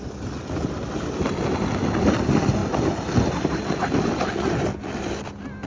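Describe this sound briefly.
A small plastic sled scraping and hissing over packed snow, growing louder as it slides closer and passes.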